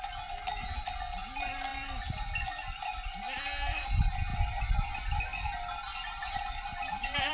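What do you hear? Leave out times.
A flock of sheep and goats bleating over a steady ringing of many livestock bells.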